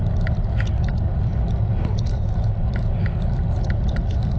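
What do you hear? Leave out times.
Wind rumbling steadily over the microphone of a camera riding on a moving bicycle, with tyre noise on a wet road.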